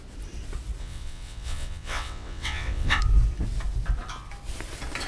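A cut piece of thin metal siding trim being bent with needle-nose pliers: metal scraping and clicking against the pliers' jaws, with a cluster of sharper clicks from about one and a half to three seconds in, over a low rumble.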